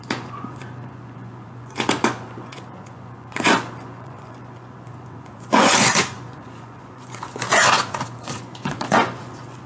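Packing tape being ripped and scraped off a cardboard shipping box in scattered short bursts, the longest and loudest lasting about half a second near the middle.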